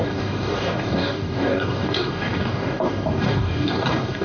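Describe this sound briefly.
Light clinks and scrapes on metal plates and the crinkle of a snack packet, as small scattered clicks.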